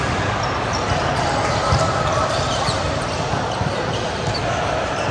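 Indoor volleyball game in play: a few sharp ball hits, the clearest about two seconds in, over a steady background of players' voices and court noise.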